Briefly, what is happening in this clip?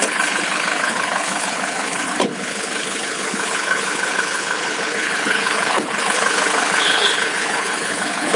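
Suzuki car's engine running, heard from inside the cabin as a steady hum. Many short clicks and rustles come from the phone being handled against clothing.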